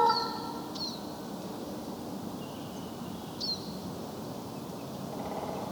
A beautiful spring morning, a gentle breeze blowing in the tops of the trees, with the early Brimstone butterflies making their way through the landscape. The Ravens are nesting nearby and one makes unusual calls from a tall fir. A Bumble bee investigates the microphone setup and passes on by....Sony M10 with small homemade Boundary array.